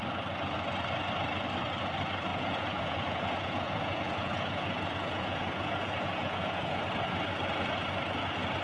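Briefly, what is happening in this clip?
Crown CCH 106 rice combine harvester running steadily under load as it cuts a standing rice crop, its engine and working mechanism giving a continuous dense mechanical noise.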